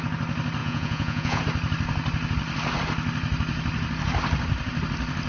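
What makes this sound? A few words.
bucket splash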